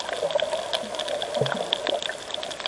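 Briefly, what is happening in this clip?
Sea water moving around a camera held in the water: a steady, muffled wash with gurgling and scattered faint clicks and pops.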